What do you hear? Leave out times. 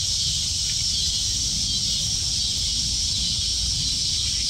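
Cicadas droning in a steady, high-pitched buzz.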